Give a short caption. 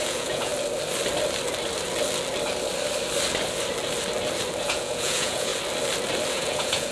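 Bean sprouts stir-fried in hot oil in a carbon-steel wok: a steady sizzle, a brief lull after a knock.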